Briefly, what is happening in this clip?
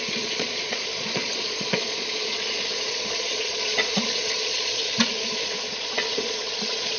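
Meat and potatoes frying and sizzling in a karahi, stirred with a spoon that clicks and scrapes against the pan.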